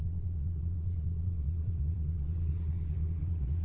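A ship's engines running steadily while the vessel is under way, a loud, even low hum and rumble.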